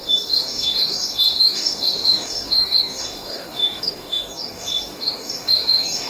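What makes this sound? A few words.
songbird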